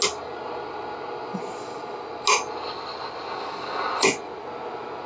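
Three sharp clicks about two seconds apart, from the front-panel switches of a Palomar TX100 CB linear amplifier being flipped, over a faint steady hum.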